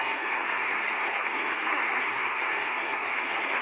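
Steady background hiss with no speech, even and unchanging.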